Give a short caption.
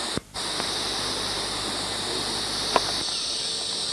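A steady, high-pitched chorus of insects.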